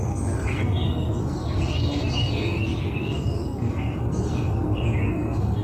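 Birds chirping: many short, high notes at several different pitches, over a steady low background rumble.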